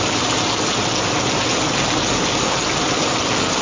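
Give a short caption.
Steady rain falling: an even hiss with a scattered patter of drops that does not change.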